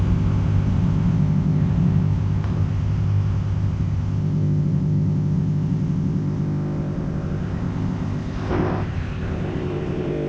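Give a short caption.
Motorcycle engine pulling the bike along a road, its revs climbing slowly and dropping at each gear change, several times over, with steady wind and road noise.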